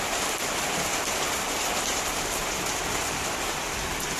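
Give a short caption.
Steady rain falling, a constant hiss with many individual drops ticking sharply on a surface close by.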